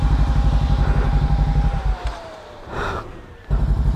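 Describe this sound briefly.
Motorcycle engine idling with a steady low throb.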